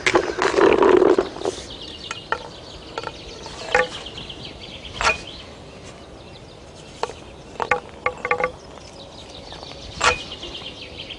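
Boilies being thrown with a metal throwing stick: a brief rustle at the start, then a scattering of sharp clicks and knocks, the loudest about five and ten seconds in. Faint birdsong runs behind.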